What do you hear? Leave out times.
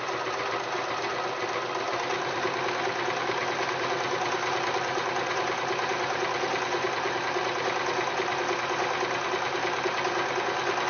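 Domestic electric sewing machine running steadily, stitching through hammock fabric.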